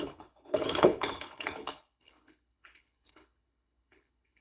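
Dehydrated onion flakes poured into the metal cup of an electric spice grinder, a dense rattle lasting about two seconds. After it come a few light clicks and taps of jars and measuring spoon being handled.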